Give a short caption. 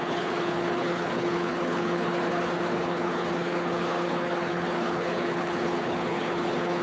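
Steady rushing hum of air-moving machinery, with a constant low tone in it.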